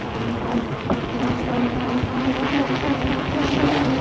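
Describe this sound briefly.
Mountain bike rolling at speed along a wooden boardwalk, a steady buzzing hum with rushing noise and a few light clicks from the bike.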